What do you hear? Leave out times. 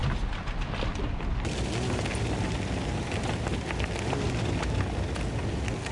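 Tyres of a Suzuki 4WD crunching and crackling over a loose gravel and stone track.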